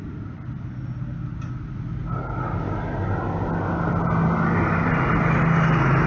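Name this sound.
car engine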